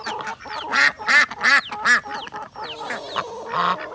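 Several ducks quacking in short, repeated calls, with thin high chirps falling in pitch in between.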